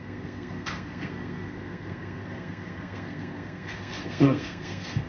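Cooking oil poured from a large plastic bottle into a nonstick frying pan, over a steady background hum with a faint whine. A small click comes about half a second in, and a thump about four seconds in as the pouring ends.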